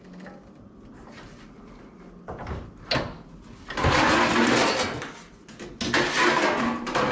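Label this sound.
sheet metal brake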